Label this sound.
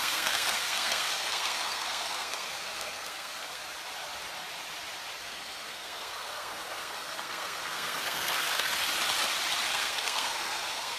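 model train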